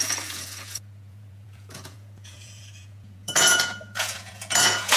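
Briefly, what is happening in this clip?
Kitchen clatter of dishes and glass: a spoon knocking in a ceramic bowl and a drinking glass clinking, some knocks with a short ring. A steady low hum runs underneath.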